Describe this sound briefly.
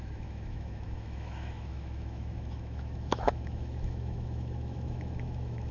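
A 1991 Cadillac Brougham's V8, heard from inside the cabin, as the car pulls away from a stop and accelerates to about 30 mph.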